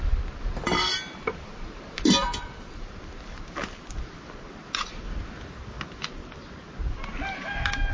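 A rooster crows near the end, one long drawn-out call. Before it, a few short sharp clinks and knocks, the loudest a little under two and a half seconds in.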